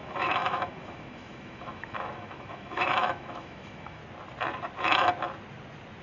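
Crankshaft and connecting rod of an opened motorcycle engine being turned over, giving short bursts of mechanical rattling and clicking about every two seconds, with one sharp click near the end.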